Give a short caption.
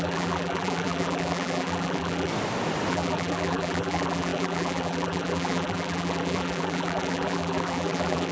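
Forest stream flowing over rocks and small cascades: a steady, unbroken rush of water.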